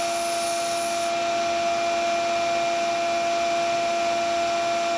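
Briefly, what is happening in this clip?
Grizzly belt and disc sander running with a steady motor hum while a steel kitchen knife blade is ground on the belt.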